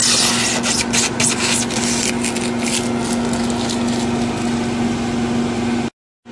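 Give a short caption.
CO2 laser cutter running with a steady hum.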